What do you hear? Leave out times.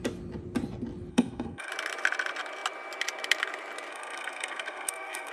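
Light irregular clicks and scrapes of a hand Torx driver working the T25 bolts out of a motorcycle headlight carriage.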